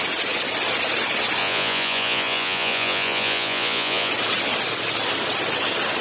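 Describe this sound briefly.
Steady mechanical noise of a nail conveying line running: a spring-mounted vibrating hopper full of nails and an inclined cleated belt conveyor carrying the nails up to the weigher.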